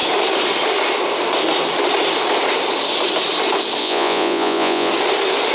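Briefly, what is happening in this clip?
Freight container wagons rolling past close by, their wheels clattering in a steady rhythm over the rail joints.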